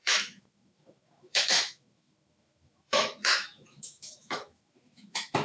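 Plastic bottles being handled and set down on a tabletop: a few separate sharp knocks and clicks, the loudest about one and a half seconds in, then lighter ticks.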